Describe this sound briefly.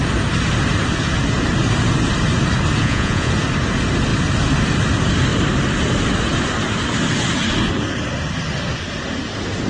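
F/A-18 Super Hornet jet engines running at full power for catapult launches from an aircraft carrier deck.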